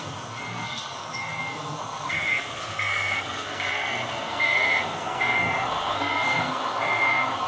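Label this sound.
reversing beeper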